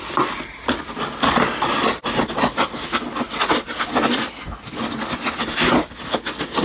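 A cardboard shipping box being opened: scissors cutting through the packing tape, then the cardboard being pulled and handled. A run of irregular clicks, scrapes and rustles, with the loudest snaps near the end.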